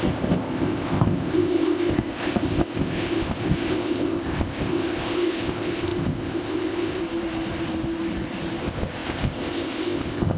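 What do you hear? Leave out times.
Boeing 787-8 jet engines running at taxi power as the airliner rolls by, a steady tone over the noise, with strong wind buffeting the microphone.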